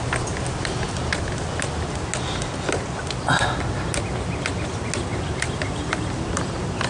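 Irregular sharp clicks and taps, about one or two a second, from a hand screwdriver working at a light fixture on an RV's exterior panel, with a short scrape about three and a half seconds in.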